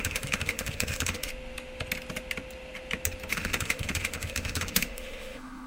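Typing on a computer keyboard: a quick, uneven run of keystroke clicks as a password and its confirmation are entered.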